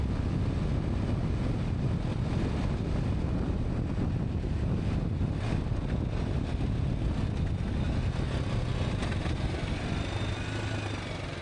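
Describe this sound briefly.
Motorcycle under way.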